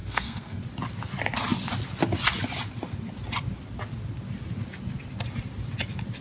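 Gift ribbon and a small cardboard jewellery box being handled: soft rustles as the ribbon is pulled off, with small clicks and taps as the box is turned over and its lid opened.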